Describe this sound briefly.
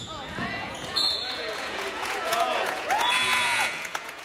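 A basketball being dribbled on a hardwood gym floor in a reverberant gym, with repeated sneaker squeaks and distant shouts.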